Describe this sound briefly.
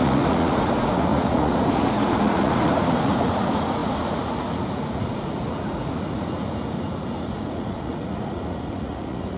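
Traffic on a wet city street: a city bus passes close by.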